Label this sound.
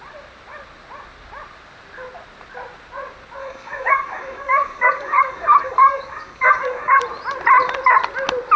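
dog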